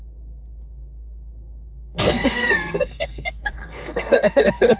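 A woman and a man burst into loud laughter about two seconds in, hers high-pitched and gliding, breaking into quick repeated bursts. Before it there is only a faint low hum.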